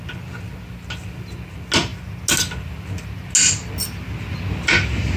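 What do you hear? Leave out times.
Irregular sharp metallic clicks of a small pointed tool prying thin washers up off a supercharged intake manifold's cores.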